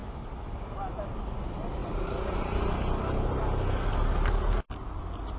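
Street traffic noise: a steady low rumble in which a motor vehicle's engine hum grows louder from about halfway through. The sound drops out for an instant about four and a half seconds in.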